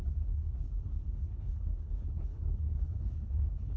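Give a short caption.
Car driving on narrow country roads, heard from inside the cabin: a steady low rumble of tyres and engine with scattered small clicks.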